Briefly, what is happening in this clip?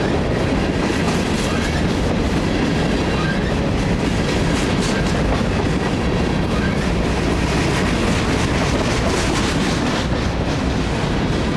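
Freight train of covered hopper cars rolling past close by: a steady, loud rumble of steel wheels on the rails.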